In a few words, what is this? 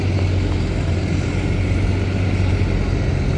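bus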